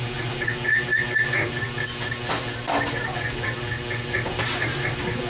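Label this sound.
crayons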